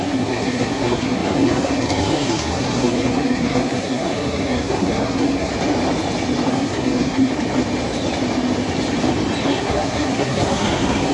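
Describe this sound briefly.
Indian Railways electric locomotive and a long rake of LHB passenger coaches passing.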